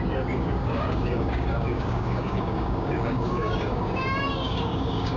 Gallus, Frankfurt, Deutschland - frankfurt, inside s-bahn train
Inside a S-Bahn - train arriving at station Galluswarte. The sound of the moving train and the atmosphere inside. A child talking and train announcemens.
soundmap d - social ambiences and topographic field recordings
Frankfurt, Germany